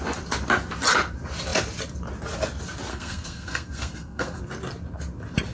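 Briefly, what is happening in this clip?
Cardboard retail box being opened by hand: the flaps rub and scrape.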